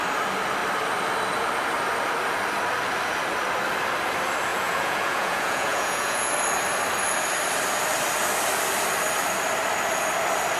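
E5 series Shinkansen train, coupled to an E6, running along a station platform track: a continuous rush of wheels and air from the passing cars, with a faint high ringing tone joining in over the second half and the noise growing slightly louder near the end.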